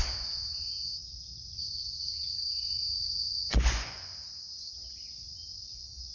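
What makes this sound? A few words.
rifle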